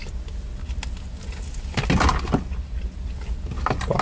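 A cardboard burger box being handled and dropped: a loud rustling clatter about two seconds in, then softer rustles as the burger is lifted to the mouth near the end.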